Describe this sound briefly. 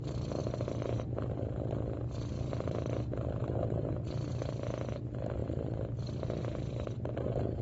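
Domestic cat purring loudly and steadily, the purr changing in a regular rhythm with each breath in and out.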